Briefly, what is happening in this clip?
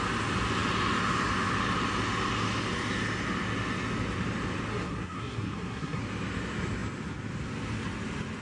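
Airbus A330 jet engines at taxi power: a steady whine over a low rumble that slowly fades as the airliner taxis past.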